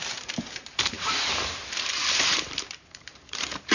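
Crinkling and rustling of paper slips and clear plastic bags being handled. There are two spells of it: one starting about a second in, and a louder one beginning near the end.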